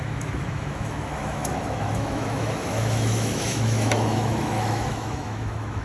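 A car engine running steadily with a low hum that swells a little in the middle, with a few faint clicks over it.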